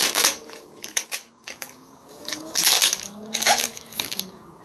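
Plastic wrap and packing tape crinkling and crackling as they are peeled off and bunched up by hand. There is a loud burst at the start, then quieter rustling, and another burst about two and a half seconds in.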